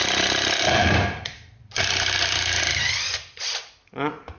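12 V cordless screwdriver driving a screw into a wooden block: its motor runs under load, loudest about a second in, stops briefly, then runs again for over a second. A short burst and a few brief blips follow near the end.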